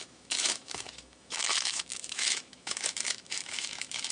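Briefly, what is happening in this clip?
Foil trading-card pack wrappers being torn open and crinkled, with cards being handled and flicked through. The result is an unbroken run of quiet crinkles and snaps.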